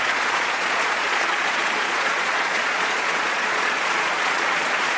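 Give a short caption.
Audience applauding steadily, without a break.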